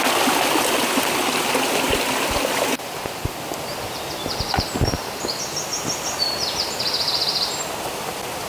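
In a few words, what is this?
stream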